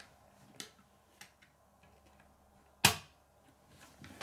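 Plastic K'nex pieces clicking as they are fitted together on a wooden tabletop: a few light clicks, one sharp click about three seconds in, and a softer one a second later.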